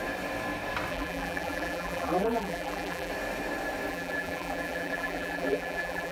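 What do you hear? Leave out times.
Thermomix running steadily, puréeing toasted onion with water and a stock cube into a sauce: a steady motor sound with a high hum.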